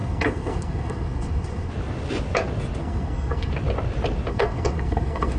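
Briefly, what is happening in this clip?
Hard plastic control knobs clicking and knocking as they are handled and pushed onto the valve stems of a propane camp stove.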